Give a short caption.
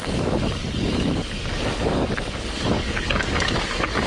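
Wind buffeting the action camera's microphone as a mountain bike rolls fast down a gravel dirt trail, with tyres crunching over stones and the bike rattling.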